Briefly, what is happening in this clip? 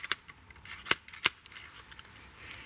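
.50-calibre percussion-cap muzzleloader being reloaded by hand.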